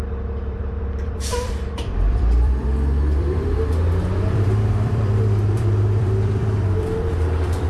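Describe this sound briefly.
Diesel engine of a 2007 New Flyer D40LF city bus, heard from inside the passenger cabin.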